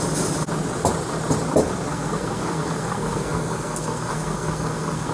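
Small gas canister backpacking stove burning with a steady rushing hiss, with a low hum under it. Two sharp clicks sound about half a second in and near one and a half seconds in, the second the louder.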